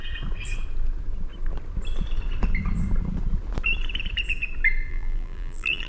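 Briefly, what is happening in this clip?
Songbirds chirping and trilling.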